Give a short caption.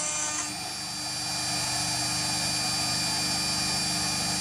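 CNC router spindle running at about 18,000 rpm with a single-flute carbide endmill milling a hole in aluminium plate: a loud, steady high whine with cutting noise.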